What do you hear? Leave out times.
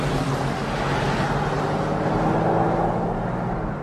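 A large car driving off along a wet street.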